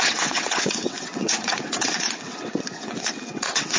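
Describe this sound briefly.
Brush scrubbing small metal parts in a plastic tub of cleaning liquid, in irregular strokes, with the parts clinking against each other and the liquid splashing.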